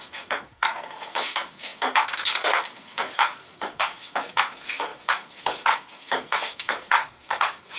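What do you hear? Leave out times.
Table tennis rally: the celluloid ball clicking back and forth off paddles and table in quick, irregular succession, with a couple of brief breaks between points.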